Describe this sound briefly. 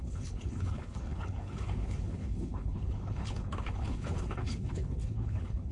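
Steady low rumble aboard a small fishing boat at sea, with water noise and irregular clicks and knocks scattered through it.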